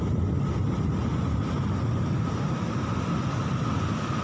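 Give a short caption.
Ocean surf breaking and washing up a sandy beach in a steady, continuous wash, with wind rumbling on the microphone. A faint steady high tone runs underneath.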